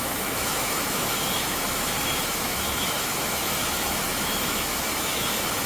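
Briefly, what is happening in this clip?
Steady hiss of heavy rain pouring onto a flooded street.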